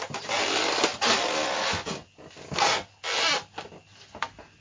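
Close rustling and rubbing handling noise on a handheld camera: one long burst for the first two seconds, then two short ones about three seconds in.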